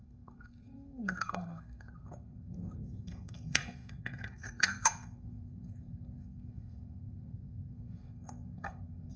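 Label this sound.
tissue paper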